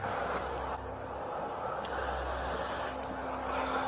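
Steady background hiss and low hum picked up by a police body-camera microphone outdoors at night, with a man sighing near the end.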